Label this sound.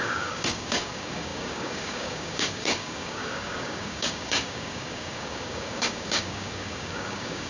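finger tapping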